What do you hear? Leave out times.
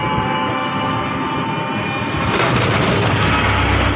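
A passenger rickshaw riding along, heard from inside.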